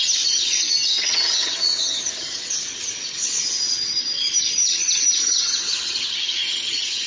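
Small birds chirping and twittering, many quick downward-sweeping calls overlapping, with a cluster of sharper calls a little past the middle.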